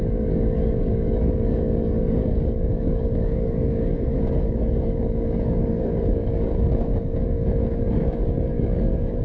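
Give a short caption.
Sport motorcycle engine running at a steady highway cruise, heard close from the rider's own bike over heavy wind rush on the microphone.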